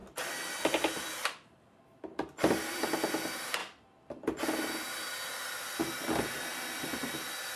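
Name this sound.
electric screwdriver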